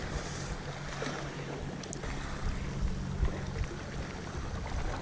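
Wind rumbling on the microphone, mixed with sea washing against the shoreline rocks; a steady noise with no distinct events.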